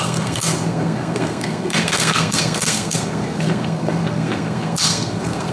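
Crab shell being cracked and picked apart by hand: scattered small crackles and clicks, with one sharp crack about four and a half seconds in.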